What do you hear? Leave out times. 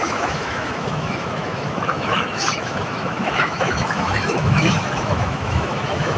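Small waves lapping and splashing on choppy water, a low, steady wash of noise with a few small clicks.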